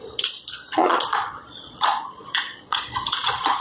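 A series of light clicks and taps as a phone's cardboard box and its accessories are handled and set down, coming closer together near the end.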